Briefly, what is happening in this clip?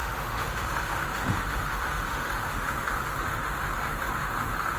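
Komatsu D31P bulldozer's diesel engine running steadily, an unbroken mechanical drone.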